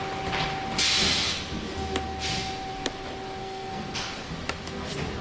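Sheets of carbon fibre and their paper backing being lifted, peeled and flipped on a workbench. Several loud rustling swishes and a few sharp ticks play over a steady machine hum.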